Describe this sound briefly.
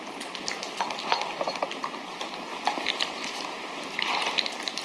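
Papillon eating soft wet food from a bowl: irregular small wet clicks and smacks of chewing and licking, with the odd tap against the bowl.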